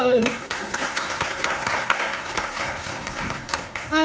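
An audience clapping: a round of applause of about three seconds that begins about half a second in and thins out near the end.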